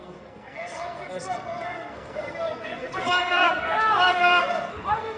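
Voices shouting and calling out at some distance across a gymnasium, with crowd chatter under them.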